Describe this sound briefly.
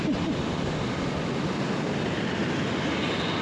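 Toyota LandCruiser 79 engine labouring as it tries to tow a caravan up a soft sand track.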